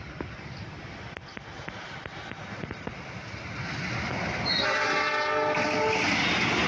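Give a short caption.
Diesel-electric passenger train approaching.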